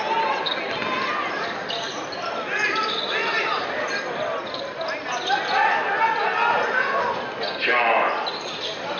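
A basketball being dribbled on a hardwood gym floor, under a steady din of crowd voices and shouts echoing in the gymnasium. There is a louder outburst about seven and a half seconds in.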